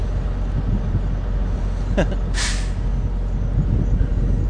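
Steady low hum of idling semi-trucks, with a short hiss of released air from a truck's air brakes a little past the middle.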